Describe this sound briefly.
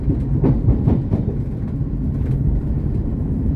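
V/Line VLocity diesel railcar running along the track, heard from the cab: a steady low rumble of engine and wheels on rail.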